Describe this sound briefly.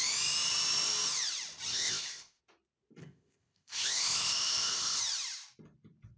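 Cordless drill run in several short bursts while drilling holes in a sheet. Each run whines up to speed and winds down again, with brief pauses between runs.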